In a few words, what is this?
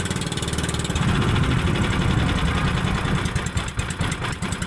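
boat engine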